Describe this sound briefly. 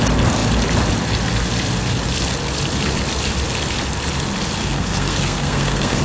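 Fountain water bubbling up from the top of an inverted concrete pyramid and splashing over its edges into the basin below: a steady rush of splashing water.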